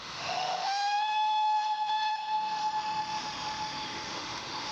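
Steam locomotive whistle blowing one long note: it swoops up in pitch about half a second in, holds steady for about three seconds, then fades.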